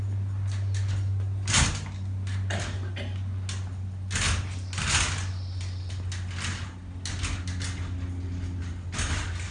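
Irregular knocks and scuffs, a few of them sharper, over a steady low hum.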